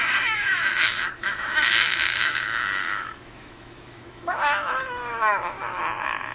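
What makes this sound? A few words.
human voice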